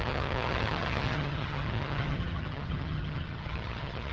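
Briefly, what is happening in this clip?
Heavy rain falling on a tent canopy, heard from inside, with thunder rumbling low underneath.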